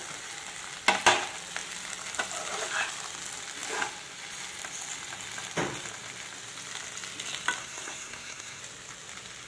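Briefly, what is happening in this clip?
Chopped eggplant frying in oil in a nonstick kadai while it is stirred: a steady sizzling hiss with irregular sharp knocks and scrapes of the stirring utensil against the pan.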